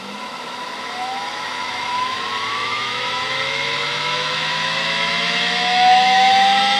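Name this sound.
hard drive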